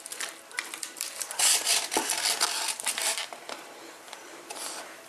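A serving utensil scraping and aluminium foil crinkling as a slice of bacon-wrapped meatloaf is lifted onto a foam plate, in a run of quick rustling scrapes that is busiest in the middle and dies down near the end.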